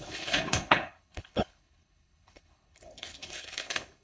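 Sticker sheets and paper being handled: a crinkly rustle with two sharp clicks in the first second, then a softer rustle near the end.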